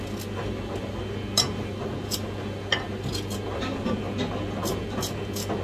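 Kitchen knife slicing small cucumbers into rings on a cutting board: faint, irregular knocks of the blade through the cucumber onto the board, about two a second from one and a half seconds in.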